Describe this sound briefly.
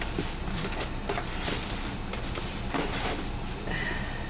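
Items and packaging being handled: soft rustling with a few light clicks and knocks.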